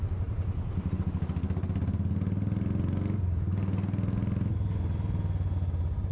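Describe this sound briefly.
Royal Enfield Classic 350's single-cylinder engine running loud through an aftermarket GT megaphone silencer while the bike is ridden, its exhaust note rising and falling with the throttle.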